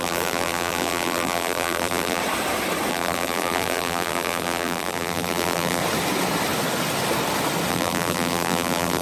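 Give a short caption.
Shallow rocky creek rushing and splashing over stones and small cascades.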